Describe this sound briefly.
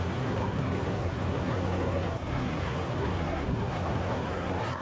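Steady low drone of a running engine.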